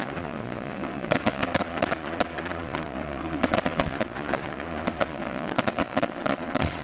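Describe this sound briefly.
Fireworks display: a continuous barrage of aerial shell bursts, sharp bangs following each other closely over a steady rumble. A few of the bursts trail off in a fading hiss.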